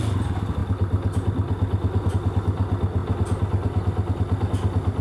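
Honda CG125 single-cylinder four-stroke engine kick-started and settling into a steady idle, firing about seven times a second, with a few faint clicks. Its valve tappets are freshly adjusted, and it runs with the extra engine noise nearly gone.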